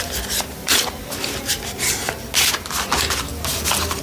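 A deck of fortune-telling cards being shuffled by hand: soft scattered clicks and rustles, with one sharper snap about a second in.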